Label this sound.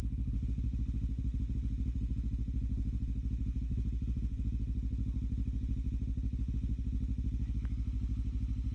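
ATV engine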